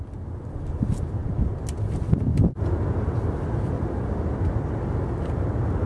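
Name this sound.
rain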